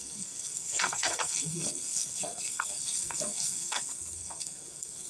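Spatula stirring and tossing diced carrot, green beans and sweet corn in a frying pan, with a quick run of scrapes against the pan a little over half a second in and another near the end, over a faint sizzle of the vegetables sautéing in oil.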